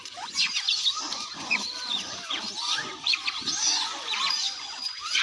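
A large troop of rhesus macaques calling while feeding: many short, overlapping squeaks and chirps that rise and fall in pitch, mixed with higher shrill squeals. A louder, denser burst of squealing comes near the end.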